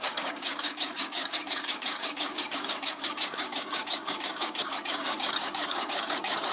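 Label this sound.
chaff cutter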